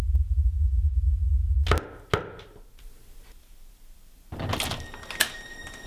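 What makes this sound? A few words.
sound effects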